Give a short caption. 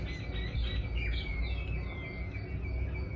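Birds chirping in the background.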